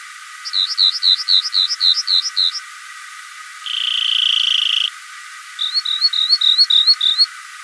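Rock wren singing: a phrase of about ten quick, clear notes repeated at roughly five a second, then a buzzy trill lasting about a second, then a new phrase of repeated notes.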